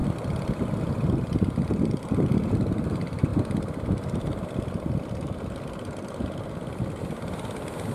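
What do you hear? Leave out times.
A boat engine running steadily with a fast, rattling rumble, mixed with wind and water noise.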